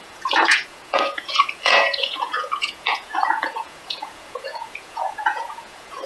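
Spoon stirring broth into a flour roux in a pan, the thickening liquid sloshing and splashing in short irregular bursts, with a sharp knock of the spoon against the pan a little over one and a half seconds in.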